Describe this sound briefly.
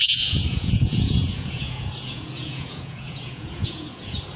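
White-plumaged black francolin calling.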